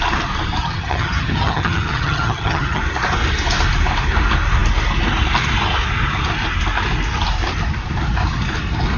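Steady rain falling, with many close drops pattering and dripping irregularly on hard surfaces over a low, steady rumble.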